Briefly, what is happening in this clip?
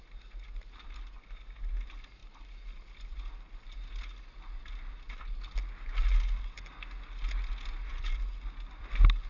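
Mountain bike descending a rough dirt trail, heard from a helmet camera: wind buffeting the microphone over the rattle of the bike.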